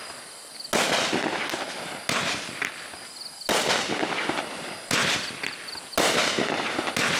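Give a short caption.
Dominator 'Nishiki Thunder' 20-shot, 200-gram fireworks cake firing in steady sequence.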